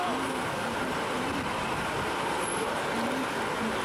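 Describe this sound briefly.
An emergency vehicle siren wails.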